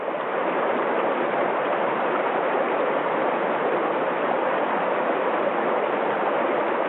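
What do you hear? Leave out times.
Small woodland brook babbling and trickling over a low drop among tree roots.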